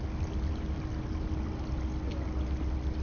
I recorded it next to Boulder Creek Path.
CO, USA, 4 February 2013, 15:00